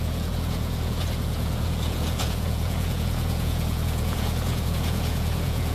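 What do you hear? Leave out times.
Tractor engine running steadily as it pulls a McCormick-Deering grain binder cutting wheat, with the binder's chains and cutter clattering along.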